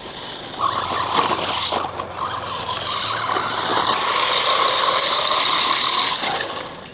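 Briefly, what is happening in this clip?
Battery-powered 1:16 scale RC monster truck driving over dry grass.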